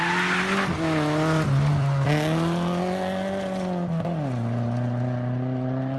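Opel Corsa rally car's 2.0-litre C20NE four-cylinder engine running hard on a stage, its note shifting up and down with throttle and gears, then dropping sharply about four seconds in and holding steady. A rush of tyre and gravel noise from the car sliding on the loose, dusty surface rides over the engine for the first two seconds or so.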